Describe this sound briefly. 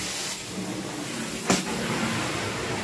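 Carpet-cleaning extraction wand running over carpet: a steady rushing hiss of suction and water spray.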